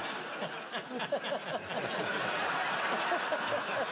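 Studio audience laughing together, a loud sustained wave of laughter that dies down near the end.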